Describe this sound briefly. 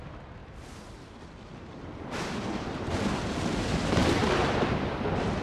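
Thunder.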